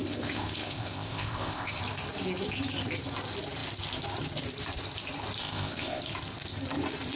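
Chicken shami kababs shallow-frying in hot oil over a medium flame: a steady sizzle dotted with crackling pops, with a spatula scraping in the pan as the kababs are turned over.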